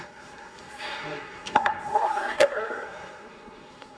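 Weight plates clanking onto a barbell: a few sharp metal knocks, each followed by a brief ringing tone, the loudest a little over two and a half seconds in.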